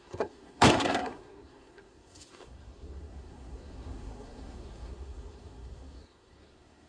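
Two light knocks, then a loud sharp impact about half a second in that rings briefly, followed by a low rumbling noise for about three and a half seconds that cuts off suddenly.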